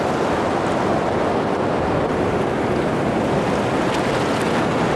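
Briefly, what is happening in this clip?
Steady splashing of a drinking fountain's arc of water falling into its stainless steel basin.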